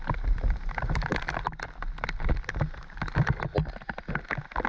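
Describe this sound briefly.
Mountain bike riding a wet, muddy singletrack in heavy rain: steady rain noise with a constant stream of small clicks and knocks from the bike on the rough trail, over a low rumble.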